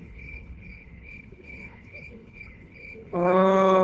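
A man's drawn-out 'uhhh', held for about a second near the end, over a faint high chirping that repeats about two and a half times a second.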